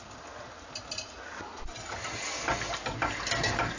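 Wire whisk stirring flour into simmering gravy in a metal saucepan to thicken it, with a few faint ticks of the whisk against the pan over a steady low hiss.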